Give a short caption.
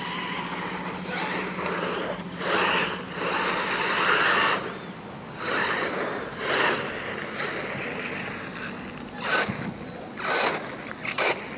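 Quanum Vandal 1/10 electric 4WD buggy driving and sliding on grit-covered asphalt, its tyres scrabbling and spraying loose gravel in repeated surges.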